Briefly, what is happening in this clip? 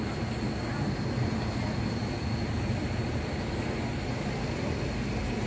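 Steady rumbling din of a crowded fuel station forecourt: a queue of motorcycles around the pump, with a faint murmur of voices and a thin steady high whine above it.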